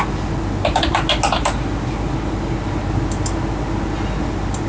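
Typing on a computer keyboard: a quick run of about eight keystrokes about a second in, followed later by two pairs of light clicks.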